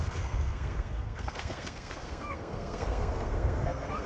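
Wind buffeting the microphone over sloshing sea water around a fishing kayak, a steady rush with a low rumble. A few faint, short, high chirps sound about a third of the way in and again near the end.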